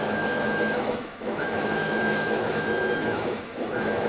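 Stepper motor on a CNC plasma table gantry driving the gantry along its belt with a steady, high whine, stopping briefly twice. This is the repaired motor with its new shaft working again.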